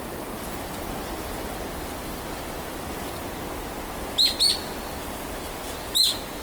In the woods, Birds singing, the wind
Zoom H2n MS +XY
Lüdao Township, Taitung County, Taiwan, 30 October 2014